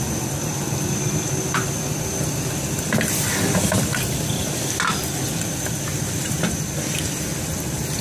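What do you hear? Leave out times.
Chicken curry sizzling and bubbling in a metal karahi as a ladle stirs it, with scattered knocks and scrapes of the ladle against the pan.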